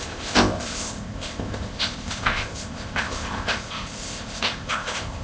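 Black steel stove pipe being handled and slid together by hand: light, irregular scrapes and knocks as the telescoping section is worked into place. A faint steady hum runs underneath.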